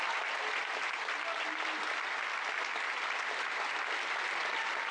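Large theatre audience applauding steadily: dense, even clapping after a ballet number, as the dancers take their bow.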